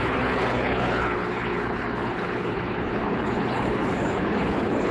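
Boeing 737-500's CFM56-3 jet engines at take-off thrust as the airliner climbs away: a steady, loud roar with a few held low tones in it.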